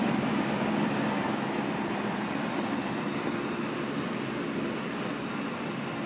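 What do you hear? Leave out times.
Outdoor unit of a 1989–90 Trane Weathertron heat pump running: a steady hum with the rush of its fan, swelling and easing in level.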